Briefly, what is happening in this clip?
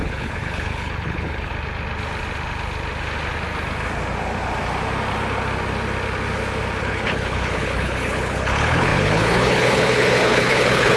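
2001 John Deere 250 skid steer's diesel engine idling at a low steady speed.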